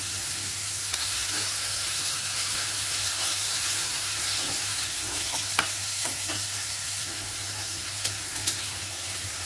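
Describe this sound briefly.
Food sizzling as it cooks on a stove: a steady hiss with a low hum beneath it and occasional clicks and knocks.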